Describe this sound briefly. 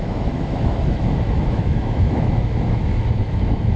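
Suzuki GSX250R's 248 cc parallel-twin engine running steadily through its standard exhaust while the bike is ridden along a road.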